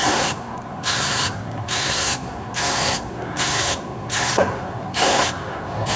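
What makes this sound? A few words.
spray can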